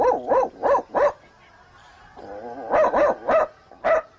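A man imitating a dog's barking with his voice: a quick run of short yelping barks, a pause of about a second and a half, then a few more.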